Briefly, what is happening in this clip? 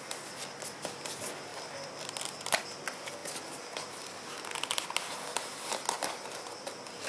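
Hands handling and opening a small cardboard box: scattered taps, scrapes and rustles of cardboard.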